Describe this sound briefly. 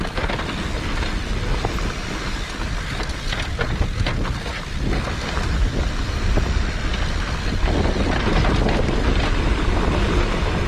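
Electric mountain bike ridden uphill over rough, rocky trail: a continuous crunch and rattle of tyres, chain and frame with frequent sharp knocks.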